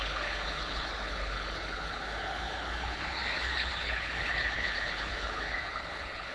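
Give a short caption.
Go-kart racing, heard from onboard the kart: its motor note rises and falls as it accelerates and slows through the corners, over a steady low rumble.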